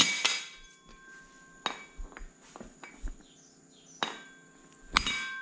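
A heavy hammer strikes the hydraulic fan pump of a Toyota 1UZ-FE V8 about six times at uneven intervals, each blow leaving a short metallic ring. The blows are meant to shock the part loose from the taper it sits on.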